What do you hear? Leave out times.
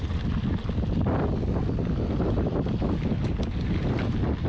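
Wind buffeting the microphone of an action camera on a mountain bike moving along a dirt trail, over the rumble of knobby tyres on dirt and short rattles and knocks from the bike over bumps.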